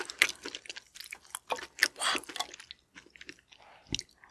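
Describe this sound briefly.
Close-miked chewing of raw shrimp with sea cucumber innards: wet mouth clicks and smacks.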